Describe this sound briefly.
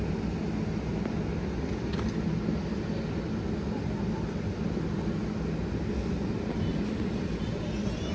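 An R188 subway train stands at the platform with its equipment running in a steady hum.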